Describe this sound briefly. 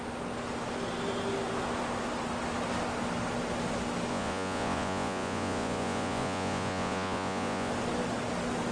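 Steady mechanical hum and whir.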